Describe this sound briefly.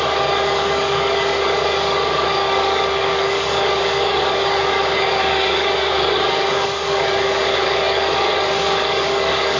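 Motorized roll-off observatory roof closing: its drive motor runs with a steady hum the whole time.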